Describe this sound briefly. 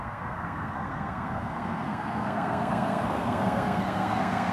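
A Boeing 737's jet engines running at takeoff thrust, heard from afar.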